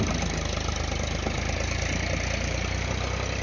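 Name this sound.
tractor engine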